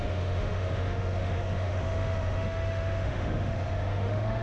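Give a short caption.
Boat's exposed inboard engine running steadily under way across choppy water, with wind and water noise.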